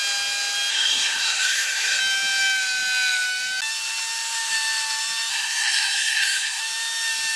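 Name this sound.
power tool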